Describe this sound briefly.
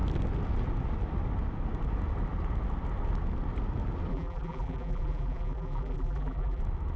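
Wind rushing over the microphone of a camera on a road bike descending fast, up to about 40 mph: a loud, steady rumble, with a few brief clicks.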